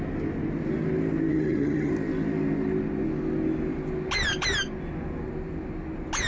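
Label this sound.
parakeet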